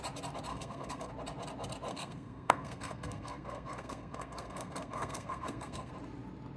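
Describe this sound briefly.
A coin scraping the latex coating off a paper scratch-off lottery ticket in rapid, continuous strokes. A single sharp click stands out late on.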